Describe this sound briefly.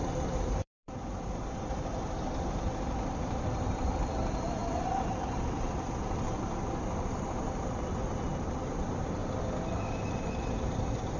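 Bus station din: a steady rumble of bus engines running.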